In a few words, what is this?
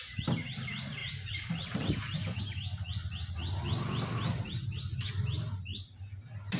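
bird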